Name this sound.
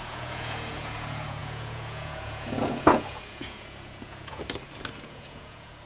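vehicle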